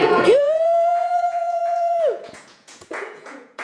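A person's voice holding one long high note for nearly two seconds, scooping up into it and falling away at the end, after a short noisy burst at the start. A few short scattered sounds follow near the end.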